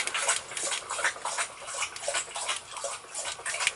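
A large dog lapping water from a bowl in the background: a faint, quick run of wet laps.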